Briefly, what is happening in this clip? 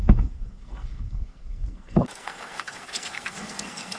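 Canoe being paddled on calm water: paddle strokes in the water over a low wind rumble on the microphone, with two louder splashes.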